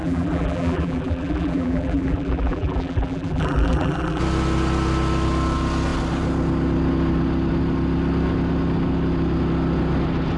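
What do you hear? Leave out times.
Boat engine running steadily at high speed, with a rush of wind and water spray.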